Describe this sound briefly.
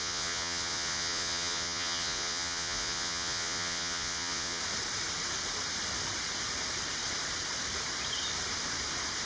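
Steady outdoor forest ambience: an even hiss with a faint, constant high-pitched drone.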